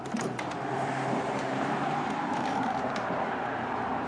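A couple of clicks from the balcony door opening, then a steady sound of road traffic from the street below.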